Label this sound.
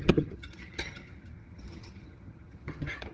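wire cage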